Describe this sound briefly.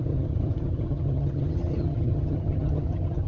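A moving bus, heard from inside the passenger cabin: a deep, steady rumble of engine and road noise, with a faint steady hum over it.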